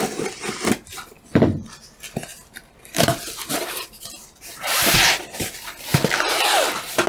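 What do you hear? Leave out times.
Cardboard shipping box being opened by hand: packing tape pulled and torn off.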